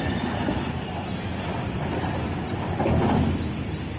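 A railway workshop traverser carrying a coach body, rumbling steadily as it moves along its rails. A louder, rougher rumble comes about three seconds in.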